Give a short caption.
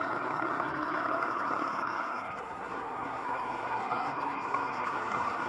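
Honda NT700V's V-twin engine running at road speed over a steady rush of wind and road noise. Its pitch rises and falls slowly as the throttle changes.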